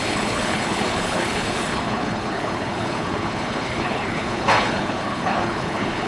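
Steady background noise of a workshop, with a single light click about four and a half seconds in and a short higher-pitched sound near the end.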